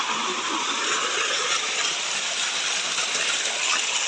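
Steady rushing of a small mountain stream tumbling over rocks, with a single sharp knock near the end.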